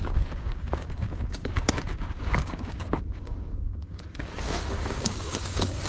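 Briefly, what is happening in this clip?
Scattered short clicks and knocks over a steady low rumble.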